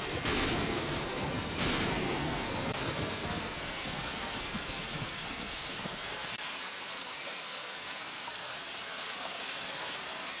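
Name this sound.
thunderstorm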